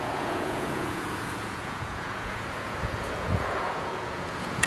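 Steady outdoor wind and distant road noise. Near the end come two sharp clicks in quick succession from a break-barrel pellet rifle as it is cocked and loaded.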